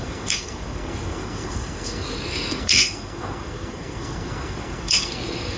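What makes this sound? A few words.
craft handling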